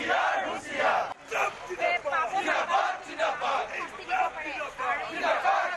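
Crowd of protesters shouting slogans together, many voices overlapping in repeated loud shouts.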